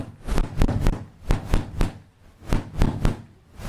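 A quick, uneven series of about a dozen loud, sharp bangs, roughly three a second. It is an unexplained noise that startles the preacher.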